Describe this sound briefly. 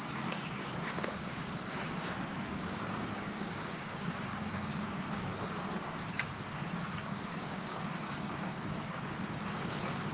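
Insect chorus of crickets and similar insects.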